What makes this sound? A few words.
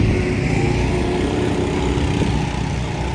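go-kart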